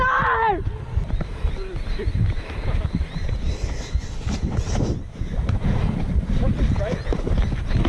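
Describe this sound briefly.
Loud low rumble of wind and rubbing on a body-worn camera's microphone as a player runs and dribbles a football on grass, with many short knocks from footsteps and ball touches.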